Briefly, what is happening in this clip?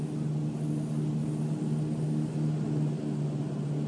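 Steady drone of a Dash 8 turboprop's engines and propellers heard inside the passenger cabin on approach to land, a low hum made of several steady tones.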